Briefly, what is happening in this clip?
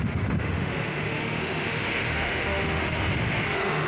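A distant aircraft passing.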